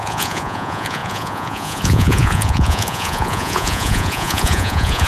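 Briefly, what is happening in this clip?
Water sloshing and pouring as a plastic bag of trout is tipped out into shallow water, with rustling plastic.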